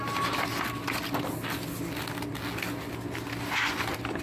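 Sketchbook paper rustling as a spiral-bound page is handled and turned, with a louder rustle about three and a half seconds in. A brief high tone sounds near the start, over a faint steady hum.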